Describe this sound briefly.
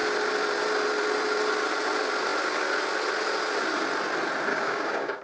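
Table-mounted jigsaw running steadily as a crosscut is made through a piece of wood on a crosscut sled.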